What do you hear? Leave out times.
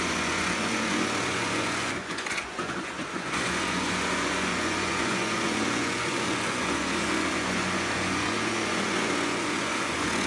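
Computerized industrial pattern sewing machine stitching a shoe upper clamped in a template, running steadily with a steady hum underneath.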